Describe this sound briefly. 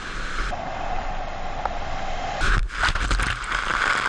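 Whitewater rushing close around a kayak running a waterfall drop.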